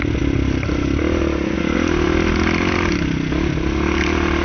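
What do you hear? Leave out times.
Dirt bike engine heard from the rider's own bike on a rough forest track.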